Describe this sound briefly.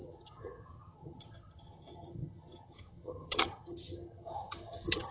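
Scattered small clicks and taps of pliers working a metal pin in a car side-mirror's plastic pivot mechanism held in a C-clamp, with a few sharper clicks, over a low steady hum.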